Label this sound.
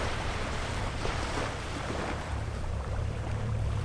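propeller aircraft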